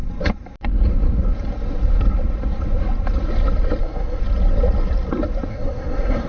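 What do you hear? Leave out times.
Steady low rumble of wind on the microphone and open-sea noise aboard a small outrigger fishing boat.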